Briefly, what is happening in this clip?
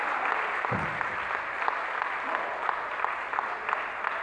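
Audience applauding.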